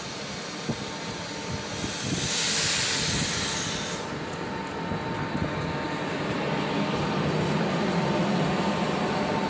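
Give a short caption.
NS Class 1700 electric locomotive passing slowly on its own.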